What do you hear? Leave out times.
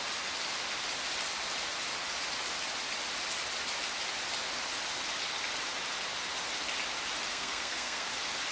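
Steady rain falling on wet stone paving, an even hiss with scattered drop ticks.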